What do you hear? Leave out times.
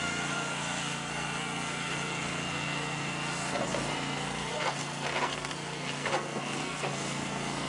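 Hydraulic log splitter's gas engine running steadily, with a high whine that comes and goes as the ram works. Several sharp knocks and cracks from ash rounds splitting and splits dropping onto the conveyor.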